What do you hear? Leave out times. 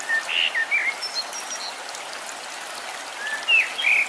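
Birds chirping in quick high twitters.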